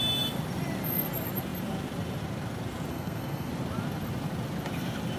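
Scania K410 double-decker bus's six-cylinder diesel engine running steadily as the bus moves slowly.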